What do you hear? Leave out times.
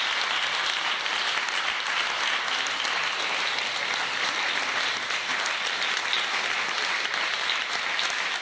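Audience applauding, a steady, dense clapping at even strength.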